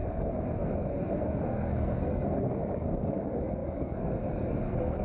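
Wind rushing steadily over the microphone of a riding Yamaha Factor 150 motorcycle, with its single-cylinder engine running under the wind.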